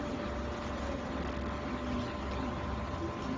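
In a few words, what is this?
room hum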